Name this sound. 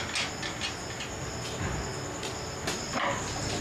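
door bolt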